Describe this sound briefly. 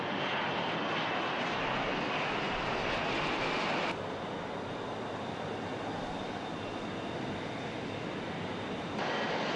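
F-35B's Pratt & Whitney F135 jet engine running with a loud, steady roar and a faint high whine.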